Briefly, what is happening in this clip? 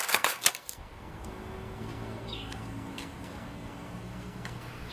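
Skateboard wheels rolling on a concrete sidewalk, with passing traffic.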